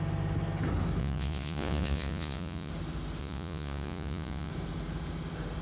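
Rear-loader garbage truck's engine running steadily at standstill with a constant low hum. About one and two seconds in there are two knocks and some clattering as the full wheeled bin is pushed against the rear bin lifter.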